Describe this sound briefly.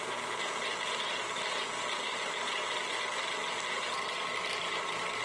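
Food processor cutting cold butter into flour for pie dough.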